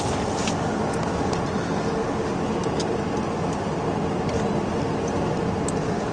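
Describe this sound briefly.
Steady road and engine noise of a car driving at highway speed, heard from inside the cabin, with a faint steady hum and a few light clicks.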